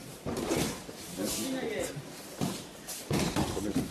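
Thuds of feet and bodies on tatami mats during an aikido throw, ending in two sharp slaps about three and a half seconds in as the thrown partner hits the mat in a breakfall.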